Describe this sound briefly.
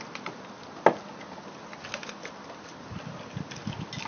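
Dog chewing and tugging at a raw steak in a metal bowl.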